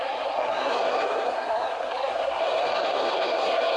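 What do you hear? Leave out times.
Radio-controlled Volvo L250G model wheel loader at work: its motors whine steadily.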